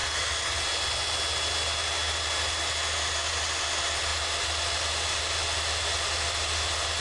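Cordless drill running at full speed, spinning an unpowered brushless RC motor clamped in its chuck, with a steady high whine over the whir of the drill's gearbox. It shuts off at the very end.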